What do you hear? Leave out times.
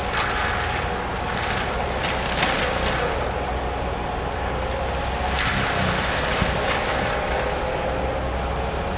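Tracked skid steer with a forestry mulcher head running steadily at high revs, with a steady whine.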